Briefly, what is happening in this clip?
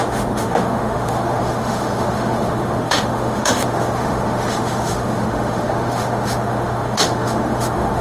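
Steady room hiss with a low hum, broken by about eight short, sharp clicks and taps at irregular intervals.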